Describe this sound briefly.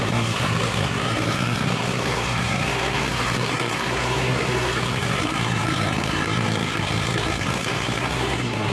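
Vintage Case tractor engine running hard as it pulls a weight-transfer sled.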